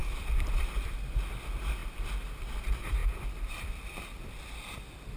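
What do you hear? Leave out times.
Wind buffeting the microphone while an Ozone Firefly speed wing's fabric canopy is pulled up overhead and settles back down.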